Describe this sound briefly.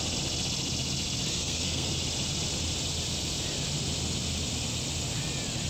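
Outdoor ambience: a steady high hiss over a low rumble.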